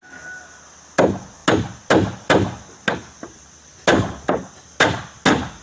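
A hammer striking the wooden planking of a boat hull, a steady run of sharp blows about two a second, with a short pause and two lighter taps near the middle.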